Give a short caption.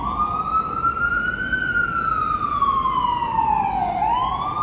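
An emergency vehicle siren in a slow wail.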